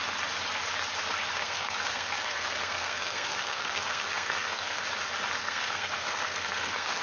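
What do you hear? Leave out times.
Bacon-wrapped pork tenderloin sizzling steadily in a skillet on the stovetop, its fat frying in the pan.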